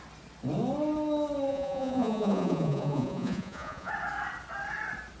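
Domestic cat's long, drawn-out yowl, rising slightly and then falling over nearly three seconds: an annoyed cat. Two short, higher, noisier calls follow.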